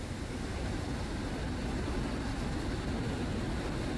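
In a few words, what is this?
waterfall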